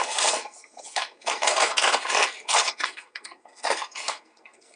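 Soy sauce poured onto brown sugar and starch in a saucepan of water, heard as a run of short, irregular splashy rustles that die away after about four and a half seconds.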